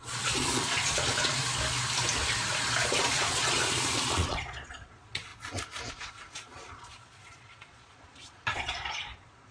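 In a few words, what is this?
water tap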